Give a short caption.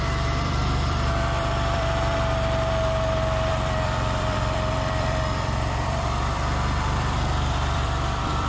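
Mini skid steer engine running steadily while the lift circuit is held against its hydraulic relief valve.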